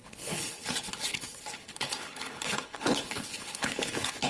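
Hands rummaging in a cardboard box of accessories: an irregular run of small knocks and clicks, with plastic packaging rustling.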